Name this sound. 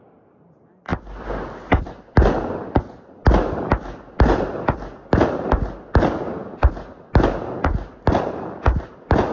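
firework cake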